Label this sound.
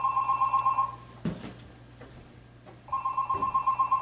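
telephone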